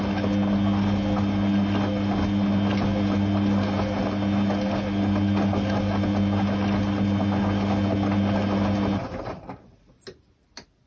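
Beko D2 8101E front-loading washing machine in its main wash: the drum motor runs with a steady hum while the drum tumbles wet laundry, water sloshing. The motor stops abruptly about nine seconds in, followed by a couple of faint clicks as the drum comes to rest.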